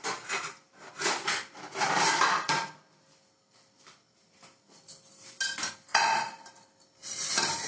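Crockery and cutlery clattering and clinking on a kitchen counter in uneven bouts of short knocks, with a quiet spell around the middle, as plates are picked up and set out.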